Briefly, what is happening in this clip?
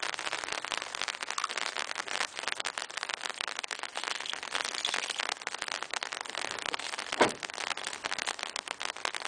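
Rain pattering on an umbrella canopy overhead: a dense, steady crackle of drops.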